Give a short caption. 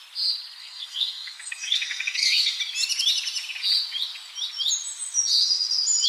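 A songbird singing, repeating the same phrase of sharp down-slurred whistles and quick trills again and again, over a steady hiss.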